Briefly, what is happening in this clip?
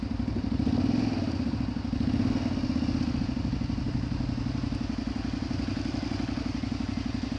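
Honda XL125V Varadero's 125 cc V-twin engine running at low revs as the bike rolls slowly along.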